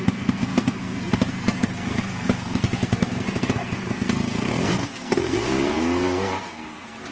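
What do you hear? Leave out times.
Trials motorcycle engine running through a rocky section, held low and steady between throttle blips.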